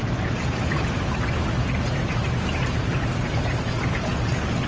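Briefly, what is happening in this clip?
Steady rain falling, with a constant low hum beneath it.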